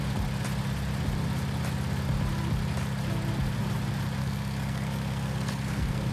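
Honda Civic Si's four-cylinder engine idling steadily at about 1,000 rpm, warm with coolant at 186 °F, after a fresh coolant bleed.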